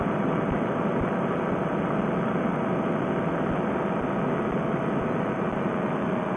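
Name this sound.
paramotor engine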